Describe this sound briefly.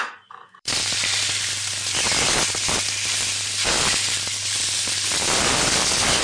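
Whole pomfret shallow-frying in hot oil in a nonstick pan.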